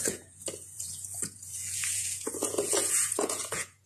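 Granulated sugar sliding from a bowl into a plastic bucket of lemon juice and peel: an on-and-off hiss of pouring grains with a few soft knocks of the bowl, fading out near the end.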